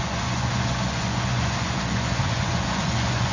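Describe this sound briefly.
John Deere 6620 Turbo combine harvesting corn: its turbocharged diesel engine and threshing machinery run with a steady low pulsing drone that grows slowly louder as it comes closer.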